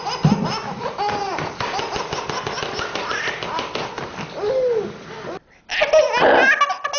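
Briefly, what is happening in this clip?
Babies laughing hard: first a long run of giggling belly laughs.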